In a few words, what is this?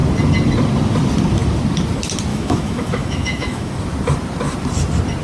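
pencil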